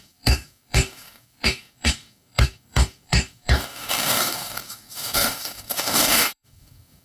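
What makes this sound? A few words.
tool strikes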